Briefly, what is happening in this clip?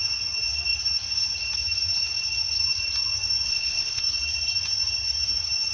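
Cicadas droning in one steady high-pitched whine over a low rumble.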